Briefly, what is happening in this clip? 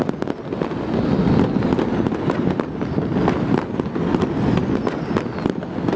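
Many fireworks and firecrackers going off at once across a city, a dense, continuous crackle of bangs with no pause, and now and then a thin falling whistle.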